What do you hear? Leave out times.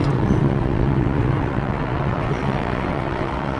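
Electric suburban trains passing over a steel rail-over-road bridge.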